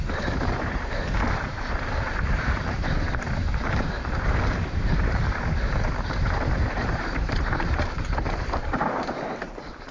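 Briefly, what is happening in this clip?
Mountain bike descending a leaf-covered dirt singletrack at speed: wind rushing over the microphone, with tyres rolling and the bike rattling over the trail.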